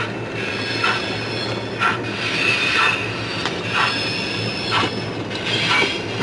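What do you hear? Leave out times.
O gauge model railway wagons rolling slowly along the track.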